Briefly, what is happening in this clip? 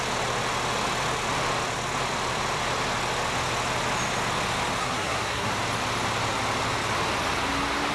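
Kashima Rinkai Railway diesel railcar pulling away from a platform: the diesel engine runs with a low drone while the wheels rumble over the rails.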